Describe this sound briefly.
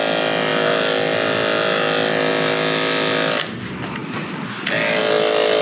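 Electric dog grooming clippers running with a steady hum as they trim the fur on a dog's paw and lower leg.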